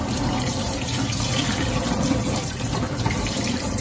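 Kitchen tap running steadily into a stainless steel sink, the stream splashing over a fish being rinsed by hand.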